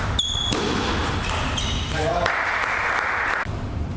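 Table tennis ball being played in a short rally: sharp, ringing ball clicks off bat and table, one about half a second in and a couple more around the two-second mark, over a loud, steady hall background noise.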